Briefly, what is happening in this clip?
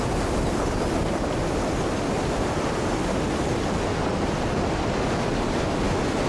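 Steady rush of ocean waves and wind, swelling and easing slowly.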